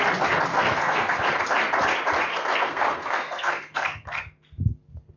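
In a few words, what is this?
audience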